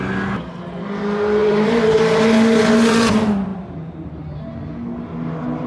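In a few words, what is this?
car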